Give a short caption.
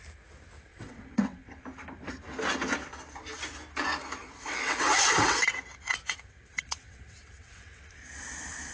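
Metal clinks, knocks and scrapes as the steel parts of a Fitinhot 2-in-1 camp stove are handled and set up.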